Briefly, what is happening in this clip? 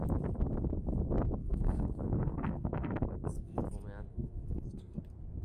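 Footsteps on a steel-grating staircase: a quick, irregular run of knocks and clanks, with a low rumble under them.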